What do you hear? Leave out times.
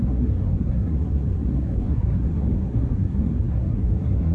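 Airliner cabin noise in flight: a steady, low rumble of jet engines and rushing air, unchanging throughout.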